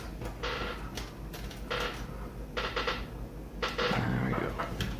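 Wire leads and clip connectors being handled as the instrument cluster is hooked up to power: a string of light clicks and rustles, the fullest about four seconds in.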